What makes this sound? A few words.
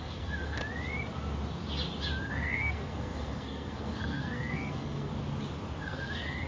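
bird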